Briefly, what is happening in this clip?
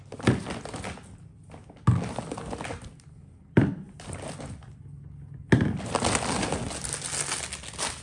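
Plastic grocery packaging crinkling and rustling as items are lifted out of a large shopping bag and set down on a wooden counter, with irregular thunks as packs and containers are put down.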